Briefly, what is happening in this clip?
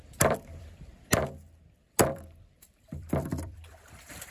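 Hammer pounding a hard, stale loaf of bread on wooden dock boards.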